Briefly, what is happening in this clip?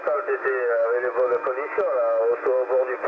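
Another operator's voice received over upper sideband on CB channel 27 (27.275 MHz), played through the Yaesu FT-450 transceiver's speaker: thin, narrow-band speech over steady hiss.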